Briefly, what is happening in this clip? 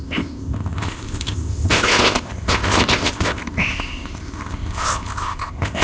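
Handling noise as a caught crappie is stowed in a zippered soft fish bag on a kayak deck: scraping, rustling and the zipper being pulled.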